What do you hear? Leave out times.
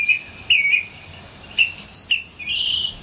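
Songbirds chirping and trilling in short clusters of high, quick notes, with brief pauses between them.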